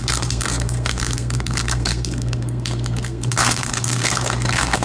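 Crinkly plastic trading-card pack wrapper being torn open and handled: a dense run of crackling rustles, busiest in the second half.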